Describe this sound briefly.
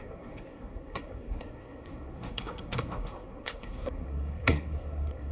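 Irregular small clicks and taps of hand work on an outdoor wall light fitting, with parts and fixings being handled and pushed into place.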